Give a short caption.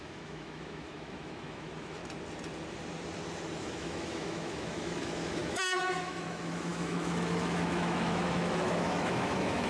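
Electric locomotive hauling a container freight train approaches.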